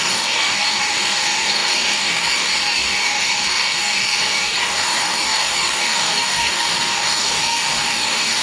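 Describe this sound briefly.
Horizontal band sawmill running: a constant hiss with a steady high whine from the blade and drive.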